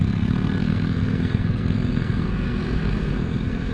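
Motorcycle engines running as a group of bikes pulls away and rides off, steady in level, with a noisy rush of air over the rider's helmet microphone.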